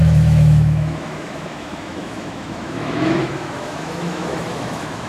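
McLaren Senna's twin-turbo V8 idling with a steady low drone that cuts off abruptly about half a second in. After that comes quieter street traffic noise as a Lamborghini Urus drives up, its engine swelling briefly near the middle.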